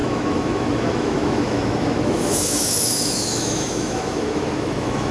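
Rome Metro train at an underground platform: a steady low rumble, with a brief high-pitched hiss about halfway through that falls in pitch.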